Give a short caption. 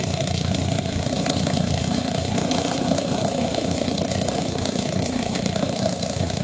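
Car engine running steadily in gear, spinning the bare brake rotor and hub of a raised wheel.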